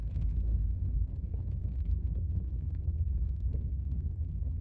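Car driving over a wet cobblestone street, heard from inside the cabin: a steady low tyre and road rumble with a rapid rough flutter, and faint ticks of rain on the car.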